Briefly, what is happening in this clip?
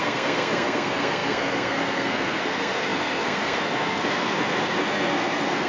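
A long electric commuter train with double-deck cars running past.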